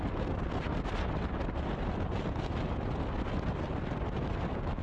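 Steady wind noise on a GoPro's microphone as a road bike is ridden at speed.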